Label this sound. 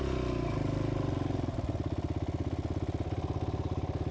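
off-road engine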